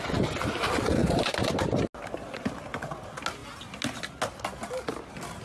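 Skateboard on concrete: wheels rolling with a louder burst of clatter about a second in. The sound cuts out briefly, then a few sharp separate clacks follow as a board is popped and landed.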